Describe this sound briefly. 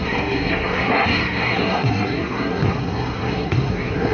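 Youth basketball game in a gym: a basketball being dribbled and bounced on the court amid spectators' voices and shouts that echo in the hall.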